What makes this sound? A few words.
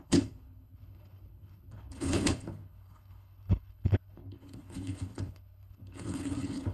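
sewing machine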